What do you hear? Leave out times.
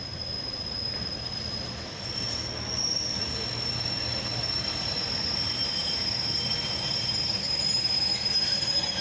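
Diesel multiple unit braking into a station platform.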